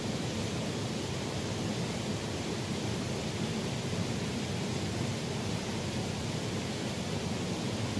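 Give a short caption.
Steady rushing of a flowing stream's water, an even noise with no separate splashes.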